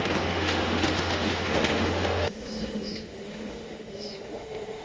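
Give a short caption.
00 gauge model train running past on the layout: a steady motor hum with wheels rattling and clicking over the track, louder as the brake van and coaches pass close.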